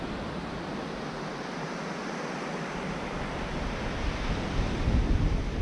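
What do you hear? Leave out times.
Ocean surf washing up on a sandy beach, with wind buffeting the microphone.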